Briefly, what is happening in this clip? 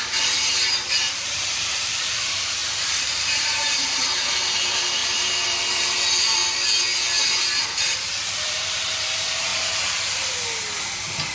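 Handheld electric angle grinder grinding steel, its motor whine rising and dipping as the disc is pressed into the work.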